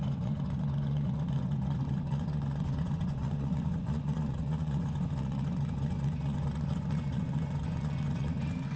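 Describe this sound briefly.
Modified V8 engine of a Chevrolet Nova idling steadily.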